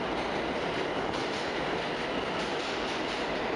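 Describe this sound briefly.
Subway train running through the station, a loud steady rumble.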